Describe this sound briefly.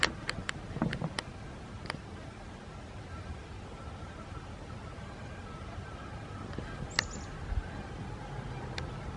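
Canada geese honking.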